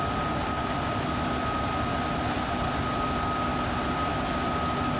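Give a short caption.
Steady cabin noise of a bus cruising through a road tunnel: engine and tyre rumble, with a steady high whine running through it.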